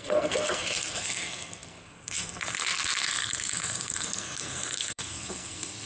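Mustard seeds spluttering in hot oil in a pan: a knock and a short sizzle about half a second in, then a loud, dense crackle of many quick pops from about two and a half seconds in. This cuts off sharply to a steadier, quieter sizzle.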